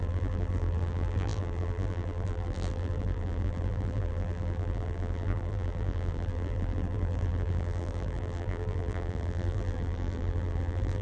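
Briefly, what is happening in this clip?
Boat engine running with a steady low rumble, heard from the deck, with a few light clicks of fishing tackle now and then.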